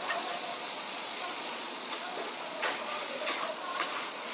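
Char kuey teow noodles and bean sprouts frying in a large wok: a loud, steady sizzle, with the metal spatula knocking against the wok several times.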